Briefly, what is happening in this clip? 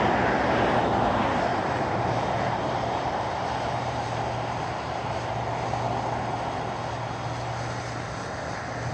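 Road traffic on a busy main road.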